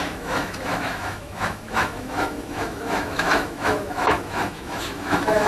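Carving knife sawing back and forth through a roast leg of springbok in a foil-lined pan, steadied by a carving fork: a faint series of short strokes, about two or three a second.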